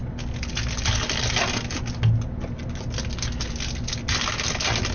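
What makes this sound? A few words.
card pack wrapper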